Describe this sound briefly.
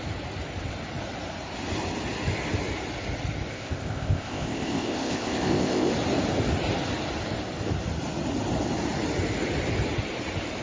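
Sea waves breaking and washing up the beach.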